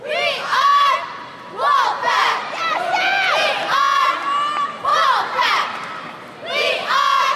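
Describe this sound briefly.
Cheerleading squad shouting a chanted cheer in unison, a string of short loud yells, with spectators yelling and cheering along.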